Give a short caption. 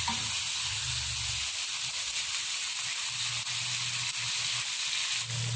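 Pork, shrimp and squid sizzling steadily in hot oil in a wok as they are stir-fried with a metal ladle.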